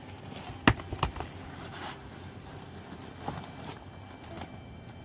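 Two sharp knocks close together about half a second in, then faint scattered ticks and rustling while a large canvas tarp is handled against a block wall.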